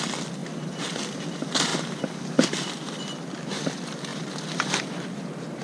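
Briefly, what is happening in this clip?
Footsteps crunching through dry leaf litter and brush, with twigs snapping now and then.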